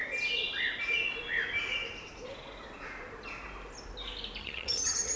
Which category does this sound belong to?
Soundscapes > Nature